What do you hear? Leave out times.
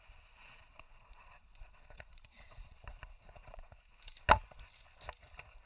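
Footsteps pushing through dry brush and dead branches: twigs and leaf litter crackling and scraping in an irregular patter.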